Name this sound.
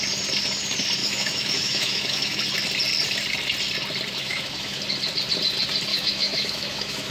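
water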